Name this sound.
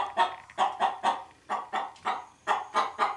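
chicken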